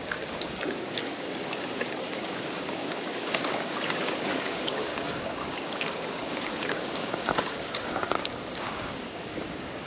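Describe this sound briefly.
Wind buffeting the microphone over lake water lapping against a kayak, with scattered light clicks and knocks from handling.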